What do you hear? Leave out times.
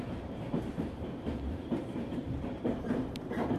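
A train running along the rails, heard from on board: a continuous rumble of wheels on track with irregular clicks and clatter.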